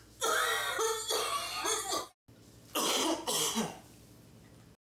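A man coughing into his cupped hands: a run of several voiced coughs, then two more coughs about two and a half seconds in. The sound cuts off suddenly near the end.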